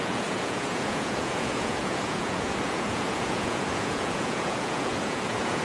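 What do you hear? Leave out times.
White-water river rapids pouring over rocks through a narrow rock gorge: a steady, unbroken rush of water.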